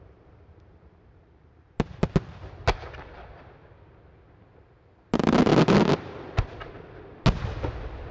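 Aerial firework shells going off. A quick run of sharp bangs about one and a half seconds in, a dense rattle of reports lasting under a second a little past the middle, and two more single bangs, each trailing off in a rolling echo.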